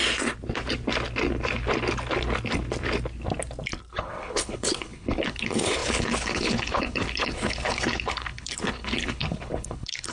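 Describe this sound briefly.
Close-miked ASMR eating sounds: wet, clicky chewing of wide flat noodles and meat in thick spicy sauce, going on in irregular runs with short pauses.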